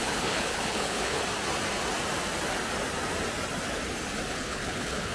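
Large waterfall close by: a steady, unbroken rush of heavily falling water in strong flow.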